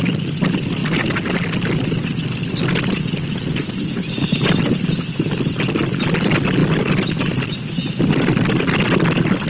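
Red-headed woodpecker pecking at a hanging seed cylinder: a run of irregular knocks and taps over a steady low rumble.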